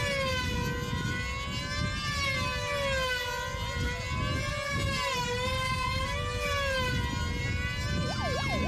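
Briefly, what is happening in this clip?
Two control-line combat planes' small two-stroke model engines running at high revs.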